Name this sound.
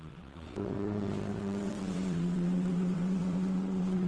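jet ski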